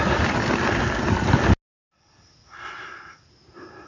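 Wind rushing on the microphone and tyre noise of a bicycle riding on a gravel road, cut off abruptly a little under two seconds in. After a short silence come a cyclist's heavy breaths, panting after climbing a hill.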